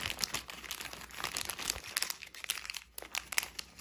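Clear plastic bag crinkling in the fingers as it is worked open, an irregular run of small crackles.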